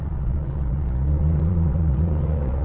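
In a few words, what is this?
car engine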